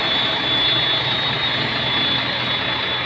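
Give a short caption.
Volvo heavy truck's diesel engine idling steadily: a low hum under a hiss, with a faint high whine.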